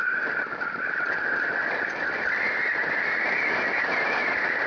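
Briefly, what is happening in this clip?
Mountain bike descending fast on a dirt forest trail: rushing tyre and wind noise with a steady high-pitched buzz whose pitch wavers.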